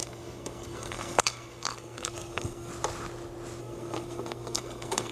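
Scattered small clicks, knocks and rustles of a slide projector being handled and moved, over a steady electrical hum.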